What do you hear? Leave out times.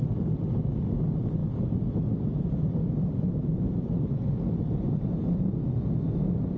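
Steady wind rush on a motorcycle-mounted microphone while riding at speed, with the motorcycle's engine and road noise running underneath.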